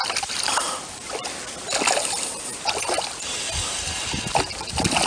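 Water splashing as a small hooked pike thrashes at the surface while it is reeled in, in irregular bursts with a few low thuds near the end.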